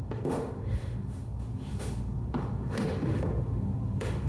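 Metal pry tool prying nails out of a fireplace mantel: several sharp knocks and clicks of metal on the mantel, the loudest about half a second in, over a steady low hum.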